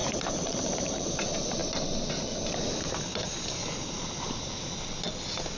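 Pressurised liquid-fuel camp stove burning with a steady hiss, with a few sharp clicks of a spoon against a glass bowl now and then.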